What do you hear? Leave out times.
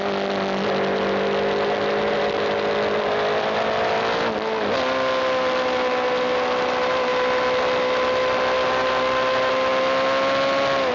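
Sportbike engine at high revs under way.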